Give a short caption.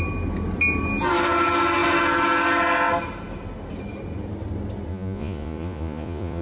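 A diesel locomotive air horn sounds a short blast.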